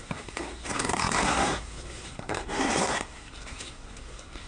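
Cardboard shipping box being opened by hand: cardboard flaps scraping and rubbing in two strokes, the first about a second in and the second around three seconds in, with a few light knocks.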